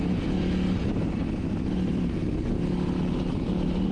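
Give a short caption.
KTM 790 Adventure R's parallel-twin engine running at steady mid revs while riding.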